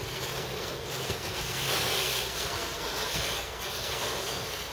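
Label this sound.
rain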